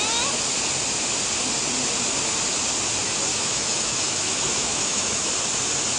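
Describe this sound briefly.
Waterfall rushing steadily: the even roar of Nunobiki Falls pouring down a granite cliff, with a hiss strongest in the high range.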